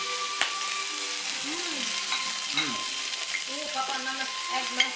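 Food sizzling steadily on the hot plate of a tabletop gourmet grill, with two sharp clicks, about half a second in and near the end.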